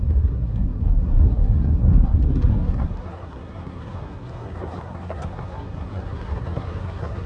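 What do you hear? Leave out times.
A van driving.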